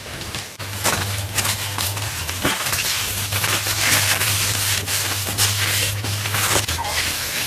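Wet mud plaster being slapped and smeared onto a wall by bare hands: a string of soft slaps with wet rubbing and scraping in between.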